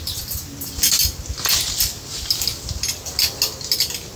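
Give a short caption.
Irregular rustling and crackling of leaves and twigs, as a person pushes through dense brush.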